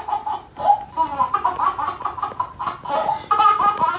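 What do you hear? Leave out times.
A baby laughing in short repeated bursts with brief pauses, played through a television's speakers.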